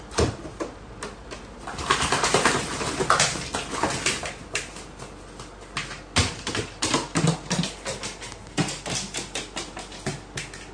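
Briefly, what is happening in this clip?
Carrion crow bathing in a plastic bucket of water.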